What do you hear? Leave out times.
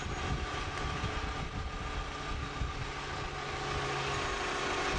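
Tow tractor engine running steadily as it pulls a tracked Flakpanzer on a tow bar, the tank's tracks rolling.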